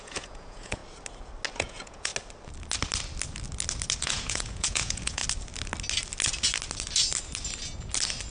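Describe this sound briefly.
Small campfire of split kindling crackling, with scattered sharp snaps and pops.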